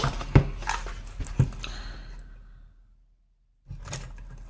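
Hard plastic Milwaukee drill-bit case being handled and opened: a few sharp clicks and knocks of its latches and plastic shell, with a moment of dead silence about three seconds in and more clicks near the end.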